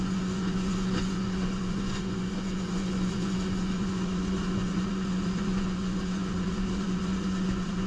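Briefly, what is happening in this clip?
Jet ski engine running steadily at speed over a steady rushing noise.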